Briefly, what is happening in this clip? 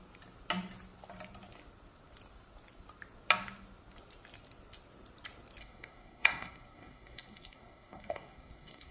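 A metal spoon stirring thick soup in a pressure cooker pot.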